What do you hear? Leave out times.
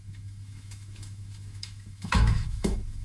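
A tennis ball knocking and bouncing on hard stair treads while a dachshund plays with it, with light clicks of its claws on the steps.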